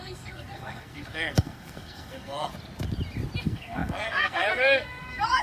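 Distant shouting voices on a soccer field, with a sharp kick of the soccer ball just before the end and a fainter ball strike about a second in.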